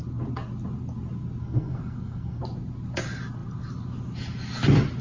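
A low steady hum with a few faint clicks, then one sharp knock about four and a half seconds in.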